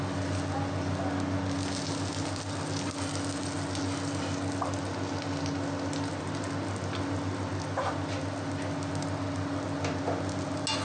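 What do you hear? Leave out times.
Egg omelette sizzling in oil on a flat iron tawa, a steady frying hiss over a low hum. A few short scrapes and taps of a metal spatula come as the omelette is folded.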